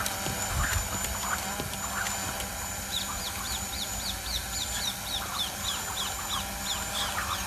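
Birds singing: a quick run of short falling notes, about three a second, from about three seconds in until near the end, over other scattered bird chirps.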